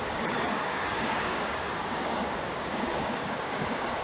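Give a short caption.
A train passing close by.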